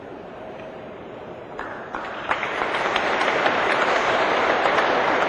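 Audience applauding, starting about one and a half seconds in and growing louder, then holding steady.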